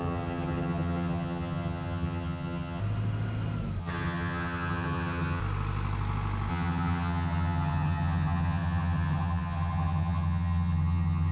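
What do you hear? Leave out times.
Tractor engine running steadily while hauling manure.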